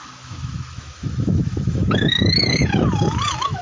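A child's voice right at the phone's microphone: rough, low vocal noises starting about a second in, with a high, wavering squeal over them in the second half.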